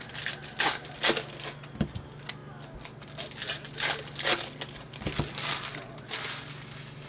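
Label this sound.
foil wrapper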